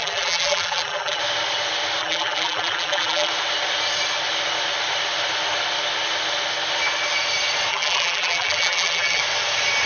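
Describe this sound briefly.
Sawmill band saw running steadily and ripping long timber boards lengthwise. The hissing cutting noise.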